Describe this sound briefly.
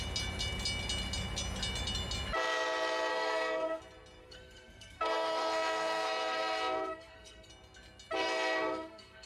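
Diesel locomotive's air horn sounding the grade-crossing signal: two long blasts, a short one.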